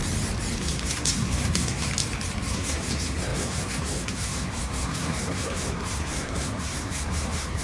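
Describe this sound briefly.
Aerosol spray-paint can hissing in rapid short puffs, sprayed close to a board.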